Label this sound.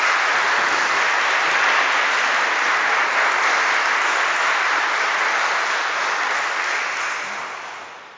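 audience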